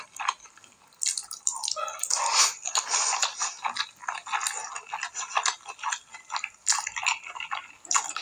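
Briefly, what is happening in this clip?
Close-up wet eating sounds of rice and mutton curry eaten by hand: fingers squishing rice into the curry gravy and mouth chewing, a dense, irregular run of small smacks and squelches.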